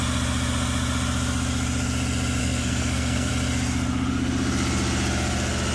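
2018 L5P Duramax 6.6-litre V8 turbo-diesel running steadily at fast idle, with its truck-mounted air compressor running.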